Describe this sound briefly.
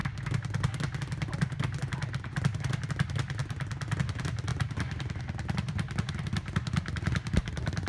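Speed bag punched in fast, continuous combinations, the bag rebounding off a round wooden platform in a rapid, even drumming rattle.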